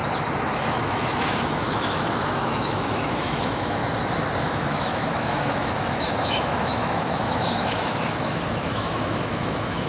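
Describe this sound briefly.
Outdoor town ambience: a steady background hum with many short, high bird chirps scattered throughout.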